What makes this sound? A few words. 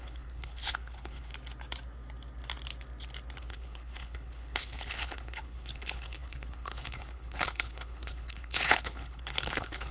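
card pack wrapper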